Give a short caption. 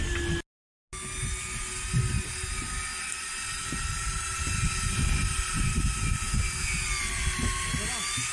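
Electric fishing reel's motor whining steadily as it winds in line against a fish on a bent rod, over rumbling wind on the microphone.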